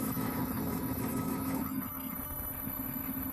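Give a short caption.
Stepper motors of a homemade CNC machine humming steadily as the Z axis lowers the spindle.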